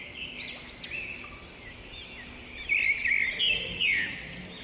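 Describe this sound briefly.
Several small birds chirping, with quick rising-and-falling calls overlapping one another throughout.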